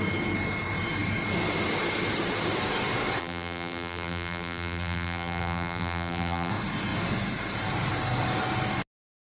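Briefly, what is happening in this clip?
Water-type mould temperature controller running.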